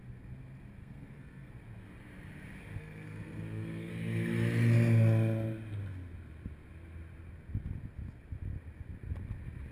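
A car drives past on the street, its engine and tyre noise swelling to a peak about four and a half seconds in and then fading away. Afterwards wind buffets the microphone, with a few sharp clicks near the end.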